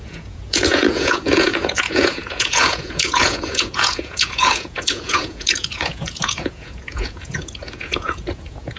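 A blue chip dipped in salsa being bitten and chewed close to the microphone: a run of crisp crunches starting about half a second in, thinning to occasional soft crunches over the last few seconds as the chip is chewed down.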